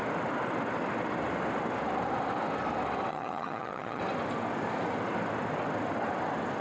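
Steady distant city traffic noise. A faint whine swells for a couple of seconds near the middle and then fades.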